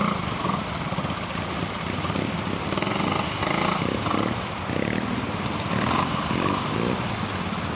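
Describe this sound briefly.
Velocette trials motorcycle engine running at low revs, the throttle opening and easing off as it picks its way over rough ground.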